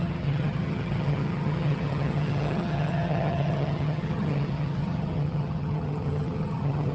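Scag V-Ride stand-on mower's engine running at a steady speed as the mower drives across the lawn.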